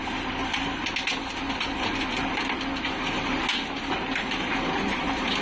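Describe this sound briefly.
Mini crawler excavator driving down off a truck bed over steel loading ramps: its steel tracks clank and knock irregularly against the bed and ramps, with its engine running steadily underneath.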